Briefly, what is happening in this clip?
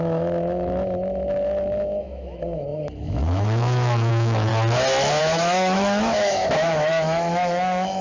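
Rally car engine at full throttle, its pitch climbing through each gear and dropping sharply at every shift.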